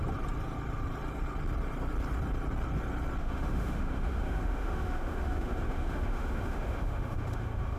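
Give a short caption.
Yamaha R15M's 155 cc single-cylinder engine running on the move.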